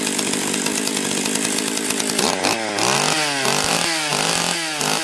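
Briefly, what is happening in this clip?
Stihl 020 two-stroke chainsaw engine running while its carburettor's high and low mixture screws are adjusted.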